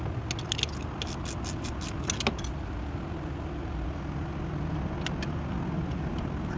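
Light metallic clicks and rattles as the reverse-gear actuator and its bracket are handled in the engine bay: a quick run of clicks about a half to two and a half seconds in, then a couple more near the end. A steady low hum runs underneath.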